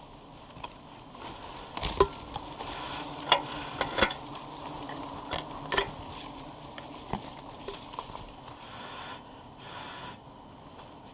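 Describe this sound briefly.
Leaves and branches rustling and scraping as a climber moves about in a tree.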